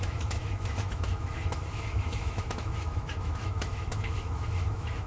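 Kettle corn popping and being stirred with a paddle in a large kettle: many scattered sharp pops and clicks over the steady low rumble of the propane burner under the kettle.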